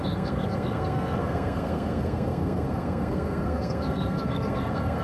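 Bucket-wheel excavator at work: a steady low rumble with a faint machine hum. A small bird sings a short falling phrase of chirps twice over it.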